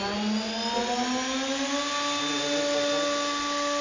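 Wood CNC router spindle motor spinning up: a whine that rises in pitch and levels off to a steady pitch about two seconds in.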